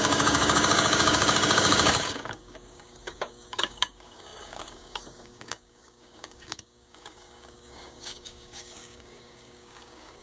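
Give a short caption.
Singer 301-2 sewing machine stitching through four layers of thin leather.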